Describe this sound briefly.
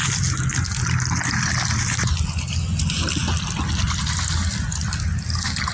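Hands swishing and squeezing sliced onions in a steel bowl of water.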